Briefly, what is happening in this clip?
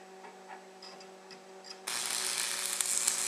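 A few clicks as a piece of rebar is set in place.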